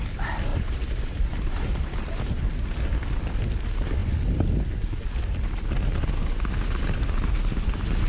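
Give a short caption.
Marin Team Marin 2 hardtail mountain bike ridden over a dry-leaf-covered forest trail: a steady rush of tyre noise and wind rumbling on the microphone.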